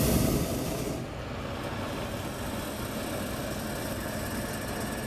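Hot-air balloon's propane burner firing, a loud hiss that cuts off about a second in. A steady low engine-like hum continues after it.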